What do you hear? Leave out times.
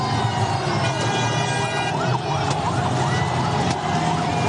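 Large celebrating street crowd: a dense, unbroken din of cheering and noise over a steady low drone.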